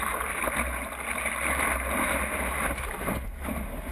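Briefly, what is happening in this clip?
Water sloshing and splashing against the nose of a stand-up paddleboard, right at a board-mounted GoPro, with wind buffeting the microphone as the board rides a wave. Now and then water slaps the board sharply.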